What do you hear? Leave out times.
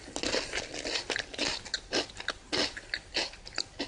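Close-miked mouth sounds of someone biting into and chewing a Meiji Kinoko no Yama milk caramel chocolate snack.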